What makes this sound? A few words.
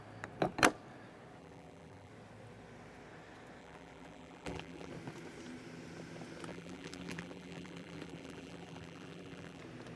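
mechanical hum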